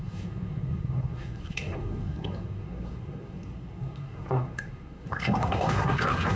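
Hands splashing and stirring water in a basin while washing parts, with a few small knocks. The splashing grows louder and busier about five and a half seconds in.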